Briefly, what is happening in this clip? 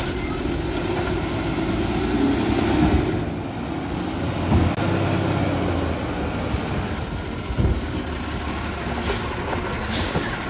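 Heil MultiTask automated side-loader garbage truck running while its arm dumps carts, with repeated sharp clanging knocks of carts striking the hopper and being set down.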